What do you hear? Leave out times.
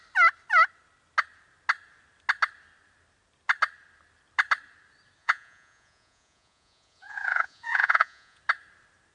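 Wild turkey calling.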